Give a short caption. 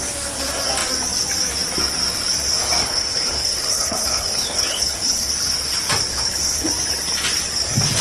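Insects chirring steadily in a continuous, high-pitched pulsing trill, with occasional soft clicks and knocks over it.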